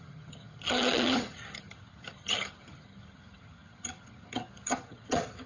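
Cordless drill driving a hex-head screw through a socket extension, tightening the recoil starter housing on a lawn mower engine: a short run of the motor about half a second in and a longer run near the end, with a few light clicks between.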